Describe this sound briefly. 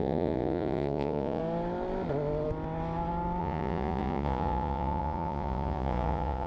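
MV Agusta F3 inline-three engine accelerating hard through the gears.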